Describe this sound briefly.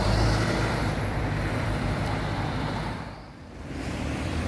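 ADL Enviro200 single-deck diesel buses running at a kerbside stop and pulling along the road, engines humming low and steady.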